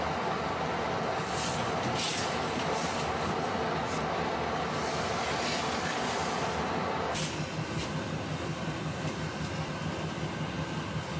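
Steady mechanical rumble and hiss from running machinery, which changes tone about six and a half seconds in, becoming lower and more rumbling.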